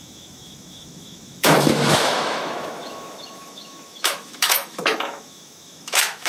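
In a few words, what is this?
rifle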